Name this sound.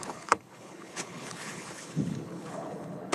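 handling noise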